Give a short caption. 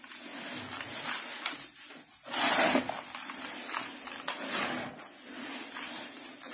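Dry, gritty dirt crushed and crumbled by hand.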